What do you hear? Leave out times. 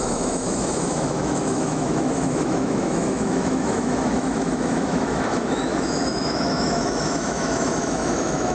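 Rome Metro Line B train pulling into the station: loud running and rumble of the wheels on the track.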